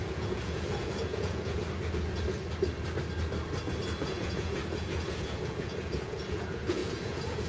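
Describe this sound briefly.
Loaded covered hopper cars of a grain train rolling past, a steady rumble of steel wheels on rail with clickety-clack over the joints.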